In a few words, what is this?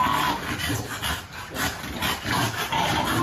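dog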